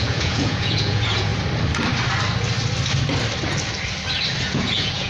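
Hands washing crab pieces in a steel plate of water: light splashing with scattered clicks and scrapes of the shell against the plate, over a low steady hum.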